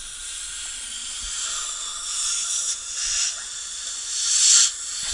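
Dental suction hissing steadily, swelling louder twice: about one and a half seconds in and again near the end.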